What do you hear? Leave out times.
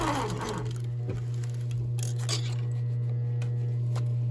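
Industrial sewing machine stitching leather in two short runs.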